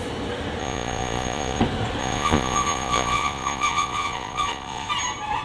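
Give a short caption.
Toden Arakawa Line streetcar running with its steel wheels squealing on the rails, in several drawn-out squeals amid rumbling and knocks. The squeal turns higher-pitched and louder late on.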